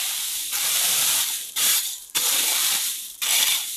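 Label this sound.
gravel raking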